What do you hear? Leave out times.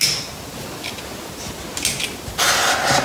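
A small handheld lighter clicking several times, some clicks in quick pairs.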